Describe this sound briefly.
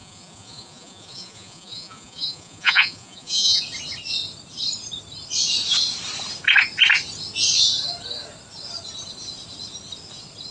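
Yellow-vented bulbul calling.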